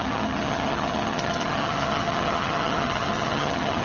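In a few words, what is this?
loader engine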